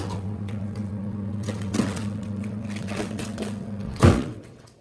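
Built-in microwave oven running with a steady low hum and a few light clicks. The hum stops about three and a half seconds in with a loud knock, and scattered small handling clicks follow.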